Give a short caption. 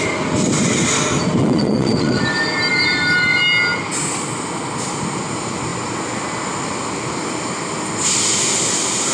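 New York City subway train rolling past, its steel wheels clattering and rumbling over the track.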